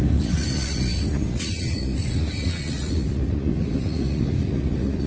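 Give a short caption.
Norfolk Southern freight cars (covered hoppers and boxcars) rolling past close by, with a steady heavy rumble of wheels on rail.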